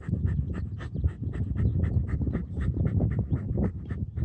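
Corgi panting rapidly, about five or six quick breaths a second, while biting a mini soccer ball, with a low rumble underneath.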